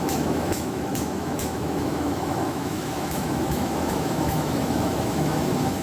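Water from a wall tap pouring steadily into a plastic tub of clothes, with a few brief swishes as garments are dropped into the tub.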